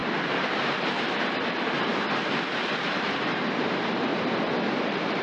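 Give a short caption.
Boeing C-17's four Pratt & Whitney F117 turbofans in reverse thrust during the landing rollout: a steady, even rushing noise with no distinct whine.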